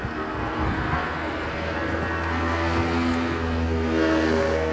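A motor vehicle passing close by. Its engine hum and road noise grow louder to a peak about four seconds in, then begin to fade.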